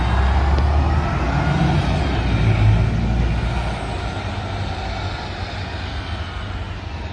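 City bus driving past, its engine rumble loud for the first few seconds, then fading as the bus pulls away.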